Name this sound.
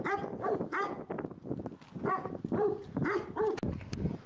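dog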